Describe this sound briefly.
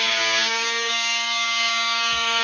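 Oscillating multi-tool (Dremel Multi-Max) switched on and cutting into the bottom of a wooden door jamb to undercut it for the flooring, running with a loud buzzing whine whose pitch shifts slightly as the blade bites.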